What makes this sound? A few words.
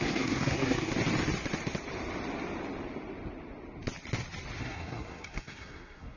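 fireworks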